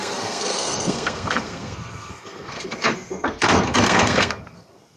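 Garage door closing: a steady sliding noise with scattered clicks, then a louder clatter about three and a half seconds in as it shuts, cut off abruptly about a second later.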